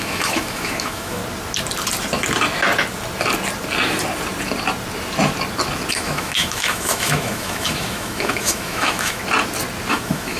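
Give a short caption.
Close-miked eating of a crispy fried chicken breast: the breading tears and is chewed with many small sharp crackles and wet chewing clicks.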